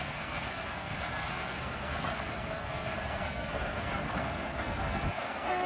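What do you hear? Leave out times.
Passenger coaches of an express train rolling past, wheels clattering over the rail joints.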